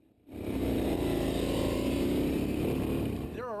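Police dirt bike's engine running as it rides along a dirt trail, heard through the bike's onboard camera. It comes in suddenly about half a second in and stays loud and steady until narration takes over near the end.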